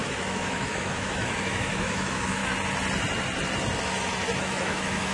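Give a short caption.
Farm tractor engine running steadily, a constant low hum over a broad rushing noise.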